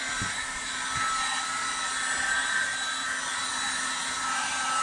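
Handheld electric heat gun running, a steady whir of fan and rushing air with a faint whine. It is blowing hot air onto a plastic trailer canopy to soften a dent pressed in by snow.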